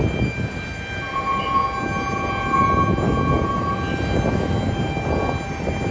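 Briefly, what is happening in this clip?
Jet engine rumble from a Boeing 737 MAX 8's CFM LEAP-1B engines as the airliner slows on the runway after landing, over a steady high-pitched whine.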